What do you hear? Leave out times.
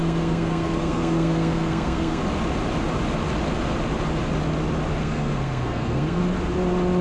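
Honda Civic Nouva's engine heard from inside the car at highway speed over road and wind noise.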